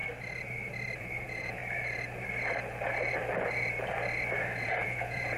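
Crickets chirping in an even, pulsing rhythm over a low steady hum, with scattered footsteps and shuffling on dirt starting about halfway through.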